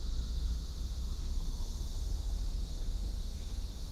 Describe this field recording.
in the Park, Birds sound, Cicada cry, traffic sound, The plane flew through